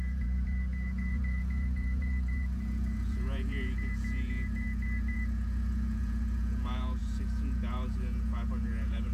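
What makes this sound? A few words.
car engine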